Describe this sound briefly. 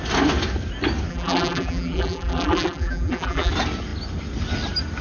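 Tall grass rustling and short scraping knocks as a worker wrestles a metal signpost loose from the ground.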